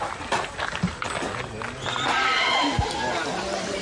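Indistinct voices of people talking and laughing as they walk, with scattered footsteps on a sandy path.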